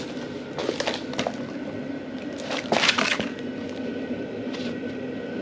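Bubble wrap and plastic packing crinkling and rustling as a wrapped awning is handled, in scattered crackles with the loudest burst about two and a half seconds in.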